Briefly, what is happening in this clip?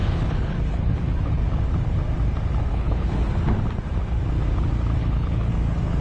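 Wind rushing over the camera microphone while riding a Honda ADV160 scooter, with its single-cylinder engine and tyre noise running steadily underneath.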